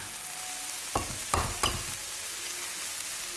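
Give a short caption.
Diced onion sizzling in a hot frying pan.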